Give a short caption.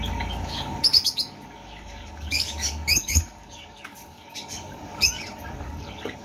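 Budgerigars chirping and squawking in short, scattered bursts of high-pitched calls, over a steady faint hum.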